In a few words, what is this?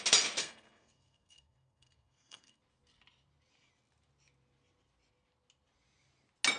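hammer on anvil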